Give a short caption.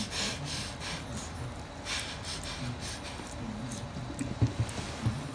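A small dog licking and nibbling at another dog's head and neck fur.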